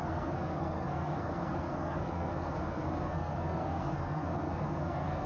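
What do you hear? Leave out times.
Steady drone of an airplane in flight heard from inside the cabin: a constant low rumble of engines and rushing air, unchanging throughout.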